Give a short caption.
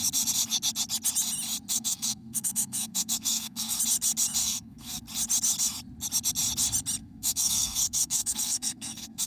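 Scratchy rustling inside a chickadee nest box, high and hissy, cutting in and out many times.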